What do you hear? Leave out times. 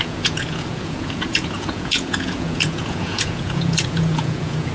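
A person biting and chewing fresh fruit slices: about a dozen sharp, irregular crunches and mouth clicks.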